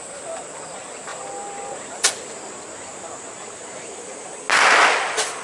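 Firecrackers going off: a single sharp pop about one and a half seconds in, then a much louder bang with a hissing crackle that fades within a second, and another pop just after it.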